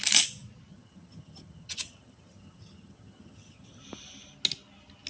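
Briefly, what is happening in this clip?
Plastic Lego bricks clicking and clattering as pieces are handled and pressed onto the model.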